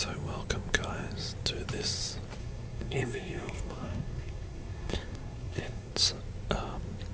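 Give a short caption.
A man whispering close to the microphone in short, breathy phrases, over a low steady hum.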